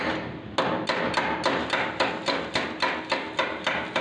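Chipping hammer striking a fresh weld bead on steel plate to knock off the slag. Rapid metallic taps, a few uneven strikes at first, then a steady run of about four to five a second from about half a second in.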